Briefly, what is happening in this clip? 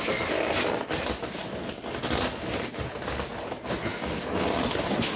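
Seat cover being pulled and worked down over the seat by hand.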